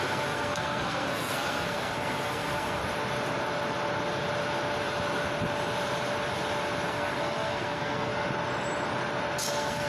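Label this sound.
lorry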